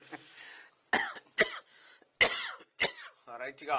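A man coughing and clearing his throat, with a breathy rasp near the start followed by four short, sharp coughs.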